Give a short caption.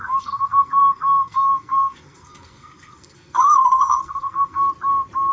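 Zebra doves (perkutut) cooing and answering each other.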